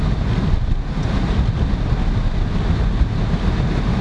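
Steady low rumble of a car driving on a wet road, heard from inside the cabin: engine and tyre noise with no sudden events.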